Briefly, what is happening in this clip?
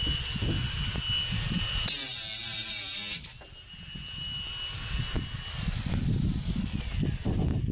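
Cordless drill run in several bursts.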